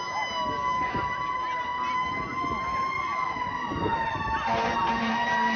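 Fire engine siren wailing at a high, nearly steady pitch that dips slightly and comes back up as the truck responds. Near the end a low horn sounds in short repeated blasts, over crowd chatter.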